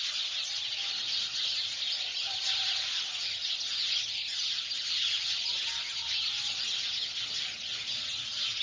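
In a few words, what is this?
birds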